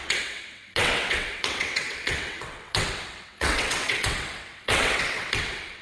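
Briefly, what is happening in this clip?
Tap shoes striking a wooden floor in a rhythmic tap routine: sharp metal taps in quick groups of two to four, each group ringing briefly in a large room.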